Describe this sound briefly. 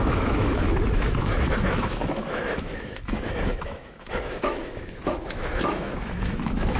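Downhill mountain bike ride.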